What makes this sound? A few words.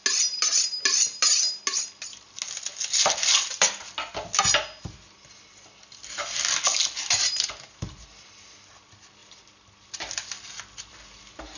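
kitchen knife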